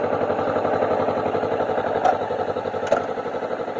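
Motorcycle engine idling with an even, fast pulsing beat, with two sharp clicks about halfway through.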